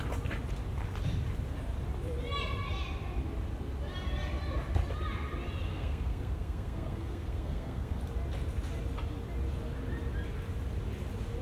ул. Комитетский Лес, Королёв, Московская обл., Россия - kicking the ball on the playground
Boy is kicking the ball on the playground, children are screaming...
Recorded with Zoom H2n and Roland CS-10EM stereo microphone